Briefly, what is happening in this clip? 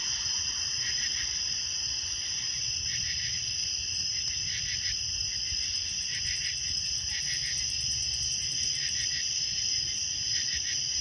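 Late-summer night insect chorus: crickets trilling steadily at several high pitches.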